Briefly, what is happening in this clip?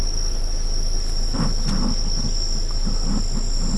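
Night insects trilling steadily in a high, unbroken tone over a constant low rumble.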